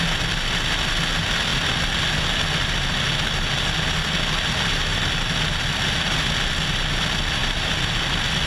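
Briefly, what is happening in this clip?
Cessna 172SP's four-cylinder Lycoming engine and propeller running steadily in cruise, heard from a camera mounted outside on the tail, under a steady rush of wind.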